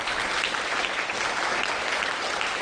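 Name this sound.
applause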